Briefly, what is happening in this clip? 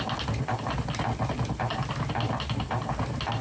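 Wooden spinning wheel being treadled while merino is spun into a single: steady fast clicking from the wheel's moving parts.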